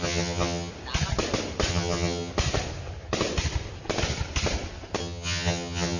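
Aerial fireworks display: shells bursting in a rapid, uneven string of loud bangs and crackles, about two or three a second.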